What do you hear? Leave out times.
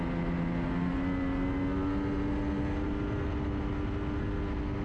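2024 Ski-Doo MXZ X-RS 850 E-TEC snowmobile's two-stroke twin engine running steadily at trail speed, around 5,000 rpm, over the rush of the track.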